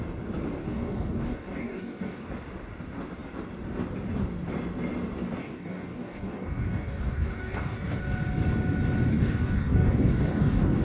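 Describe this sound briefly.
A train moving on the station tracks, making a steady rumble.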